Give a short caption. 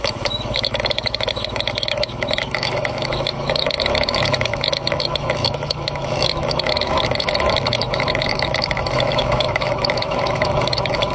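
Honda ATV engine running under way on a rough trail, its pitch stepping up and down now and then with the throttle, with frequent small knocks and rattles from the ride.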